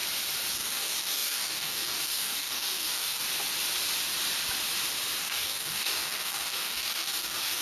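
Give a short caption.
Thin turkey cutlets and ground turkey patties sizzling steadily in two frying pans, with a few light clicks as the meat is turned with a fork.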